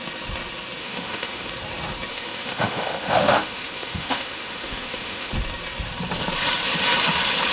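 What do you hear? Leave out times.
Food sizzling and frying in a large stainless cooker pot while it is stirred, the utensil scraping and clicking against the pot.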